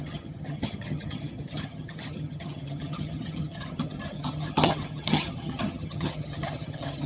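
Steady low rumble of a large airport terminal hall, with scattered clicks and knocks and two louder knocks about four and a half seconds in.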